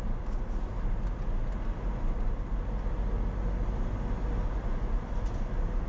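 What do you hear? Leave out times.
Steady rumble of a car driving along at road speed, engine and tyre noise heard from inside the moving car, heaviest at the low end with a faint steady hum.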